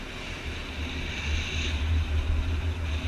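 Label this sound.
wind noise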